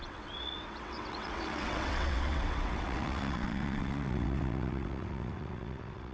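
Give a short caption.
Road vehicles passing, two of them swelling up and fading away, with a bird chirping a string of quick, varied notes in between.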